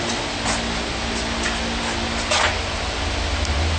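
A steady low hum with a brief rustle about two and a half seconds in and a few faint ticks.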